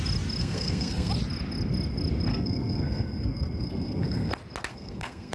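Super Star sky rocket's rushing hiss fading as it climbs away, under the steady chirping of a cricket and a low rumble that stops abruptly about four seconds in. Near the end come several sharp cracks as the attached seven-shot firework pops on the ground.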